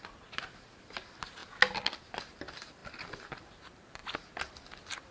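A stack of chrome-finish baseball cards being flipped through by hand, the cards sliding and snapping against each other in irregular clicks, the sharpest about two seconds in.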